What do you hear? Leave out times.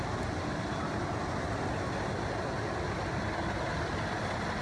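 Powered roller and belt conveyors running.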